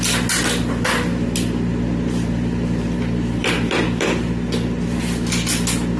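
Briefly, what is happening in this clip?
Scattered light knocks and clicks, several in quick clusters, over a steady low hum.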